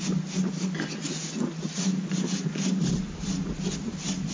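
Light scraping strokes of a hand tool on a freshly plastered wall, repeating about three times a second, over a steady low hum.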